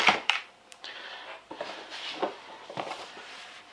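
Cardboard packaging being handled: a box and its cardboard insert scraping and rustling on and off, with a few light knocks.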